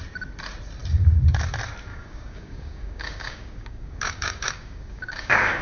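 Camera shutters clicking in short quick runs, with a low rumble about half a second in and a louder burst of noise near the end.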